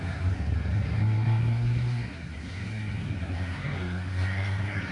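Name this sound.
car traffic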